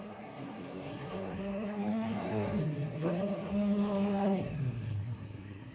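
A motor vehicle engine that grows louder over a few seconds, then drops in pitch and fades, as a vehicle passing by does.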